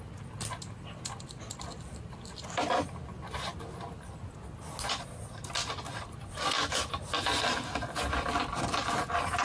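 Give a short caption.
Flexible corrugated stainless-steel hose and its brass fitting being handled on a wooden workbench: scattered metallic clinks, knocks and rattles of the hose coils.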